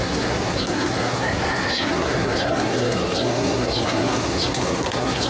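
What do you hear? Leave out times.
Chickens clucking and small birds chirping in the background, with scattered sharp crackles from the wood fire.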